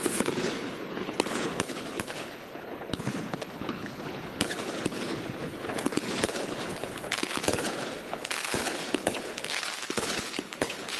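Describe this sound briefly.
Consumer firework batteries, chained together with fuse, firing in rapid succession.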